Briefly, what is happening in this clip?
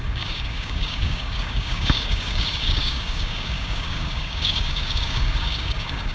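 Wind rushing over an action camera's microphone on a fast road-bike descent: a steady, loud rush with deep rumble.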